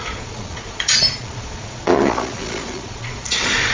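Small plastic clicks as Edison educational robots are handled and switched on, with a sharp knock about two seconds in as one is set down on a wooden table.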